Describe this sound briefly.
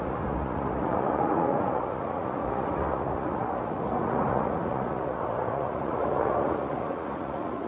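Boeing 747-8's four GEnx turbofan engines at takeoff thrust: a loud, steady jet roar through the takeoff roll and lift-off, with a faint whine in it.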